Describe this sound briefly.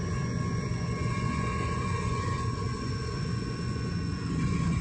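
Helicopter cabin noise on approach to landing: a steady, loud rotor and engine drone with several high, steady turbine whine tones over it.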